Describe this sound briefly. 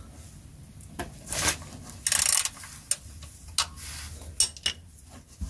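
Scattered clicks and light metallic taps of a socket ratchet and the drain plug being worked loose from a Nissan Micra K12's oil sump, over a low steady hum.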